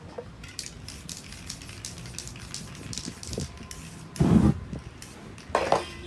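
Aerosol spray-paint can giving a quick run of short hissing bursts, followed by two loud whooshes as the sprayed paint on the canvas is set alight.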